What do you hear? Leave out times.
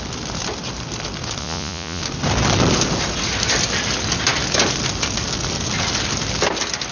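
A car burning.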